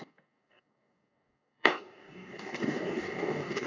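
Video-call audio dropping out: dead silence with a faint click, then a sharp click about two seconds in as the presenter's microphone comes back. A rising rustle of microphone and room noise follows.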